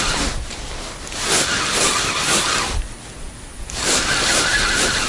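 Spinning reel being cranked, winding a lure back in with a quick rhythmic rasp of several turns a second, stopping for about a second midway before cranking resumes.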